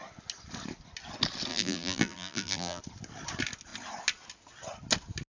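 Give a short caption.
Two Staffordshire bull terriers playing rough over a toy ball: dog noises mixed with many sharp knocks and scuffling.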